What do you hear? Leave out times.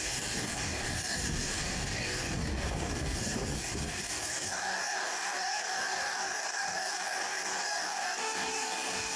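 Pressure washer running while a snow foam lance sprays foam onto a car.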